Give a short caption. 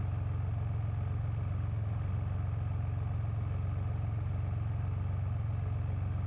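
Steady low drone of an idling engine that does not change in pitch or level.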